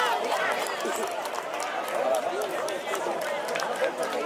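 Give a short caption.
Spectator chatter at a football ground: several voices talking and calling over one another without a break.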